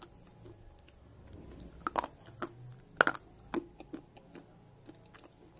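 Slate pencils being bitten and chewed: a run of sharp crunching snaps, the loudest about two, three and three and a half seconds in, among many lighter crunches.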